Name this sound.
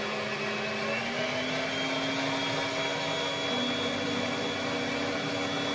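stand mixer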